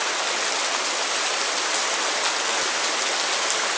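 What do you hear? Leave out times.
Steady rain ambience: an even hiss of rainfall with scattered faint drop ticks, from a stock rain-sound recording laid over the scene.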